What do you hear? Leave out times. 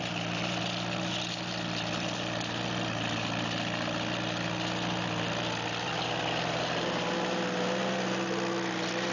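1952 Case VAC tractor's four-cylinder engine running at a steady speed under load, pulling a spring-tooth digger through loose dirt.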